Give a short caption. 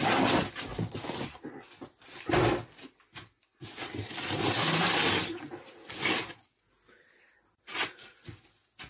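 Boxes and bags being moved about by hand.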